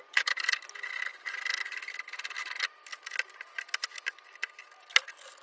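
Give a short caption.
Irregular sharp metallic clicks and clinks with short bursts of scraping: small parts and hand tools being handled and worked, over a faint steady hum.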